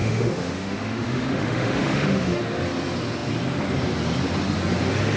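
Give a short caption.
Off-road 4x4 vehicle's engine revving, its pitch rising and falling again and again.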